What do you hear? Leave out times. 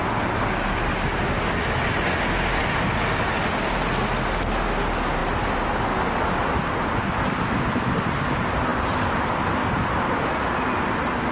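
Steady roar of road traffic.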